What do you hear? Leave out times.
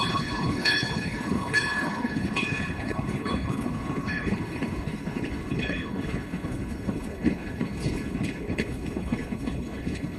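Steam-hauled passenger train rolling past, a steady rumble and clatter of wheels on rail.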